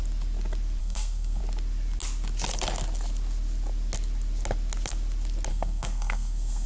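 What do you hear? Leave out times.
A steady low electrical hum with scattered sharp clicks from handling close to the microphone.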